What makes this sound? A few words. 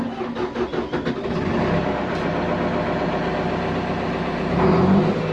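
excavator engine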